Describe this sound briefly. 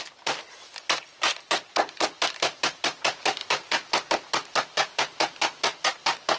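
Steady rapid hammering: a claw hammer beating frozen, brittle bitumen chunks through a plastic bag on a hard floor, crushing them to powder.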